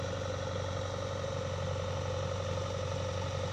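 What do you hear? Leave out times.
JCB 3DX backhoe loader's diesel engine running steadily while the backhoe arm digs and dumps soil.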